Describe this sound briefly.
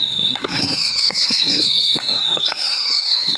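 Multishot fireworks cake firing spinning whistle shots one after another.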